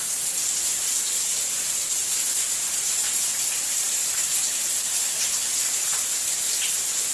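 Steady, even hiss like rain, with a few faint ticks; no tool or engine sound stands out.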